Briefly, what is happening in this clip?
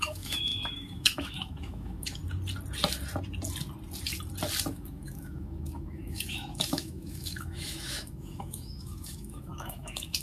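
Close-miked chewing of rice and fried catla fish eaten by hand: a steady run of small wet mouth clicks and smacks.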